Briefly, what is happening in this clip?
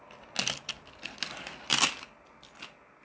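Handling noise of a 3D-printed plastic clutch: scattered clicks, taps and rustles as it is held, turned and pressed.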